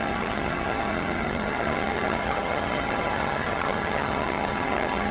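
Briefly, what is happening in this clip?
An engine idling steadily, a continuous low drone with no change in speed.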